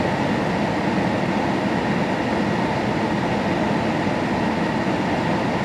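Steady, even background noise inside a car's cabin as it drives.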